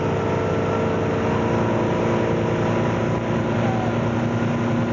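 Motorboat engine running steadily at towing speed, with a constant hiss of wind and water spray.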